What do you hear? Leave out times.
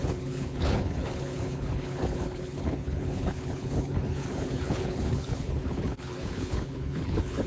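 Motorboat running at speed through choppy sea: a steady engine drone under the rush of water and spray along the hull, with wind buffeting the microphone.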